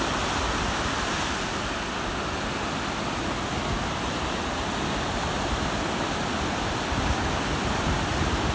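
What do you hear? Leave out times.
Ocean surf: small waves breaking and washing up a sandy beach in a steady rushing hiss, swelling a little now and then.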